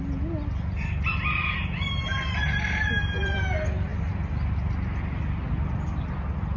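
A rooster crowing once: a call of about three seconds in several segments, falling in pitch at the end, over a steady low background noise.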